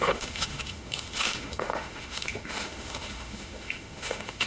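Crunching, cracking and clicking as a cooked sheep's head is pulled apart by hand and cut with a knife, meat and cartilage tearing off the skull, with a few sharp cracks in the first two seconds.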